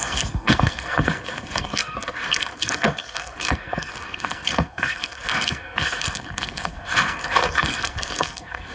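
Dough being kneaded by hand in a plastic basin: irregular squelches, soft tearing sounds and dull thuds as the hand presses and folds it, with one sharper thump about two and a half seconds in.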